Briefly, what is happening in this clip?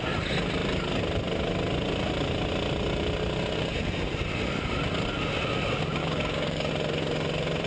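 Kart engine running at speed on track, heard close from on board, its pitch rising and falling as it accelerates and slows through the corners.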